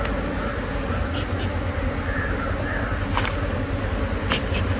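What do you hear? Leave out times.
Honeybees from a queenless colony buzzing steadily around their opened hive box as they are smoked and driven off the frames. A few light knocks from the handling come through.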